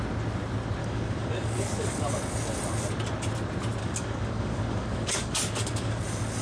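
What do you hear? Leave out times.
Sport-fishing boat's engines running with a steady low drone, over wind and water noise.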